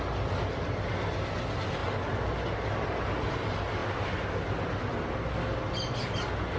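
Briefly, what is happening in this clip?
Freight train of double-stack container well cars rolling past close by: a steady, loud rolling noise of steel wheels on the rails.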